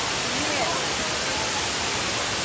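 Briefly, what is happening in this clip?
Waterfall pouring, a steady rushing noise.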